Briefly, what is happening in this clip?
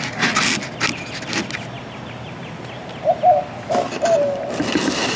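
A dove cooing in the background.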